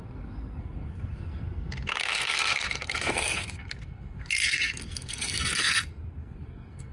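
Dry cat kibble poured into a plastic container: two rattling pours of about a second and a half each, the second starting about four seconds in.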